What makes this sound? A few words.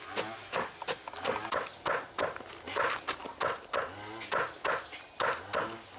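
chicken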